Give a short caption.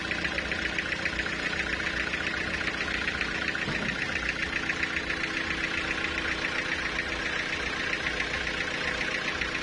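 A homemade sawmill's engine running steadily with a fast, even beat.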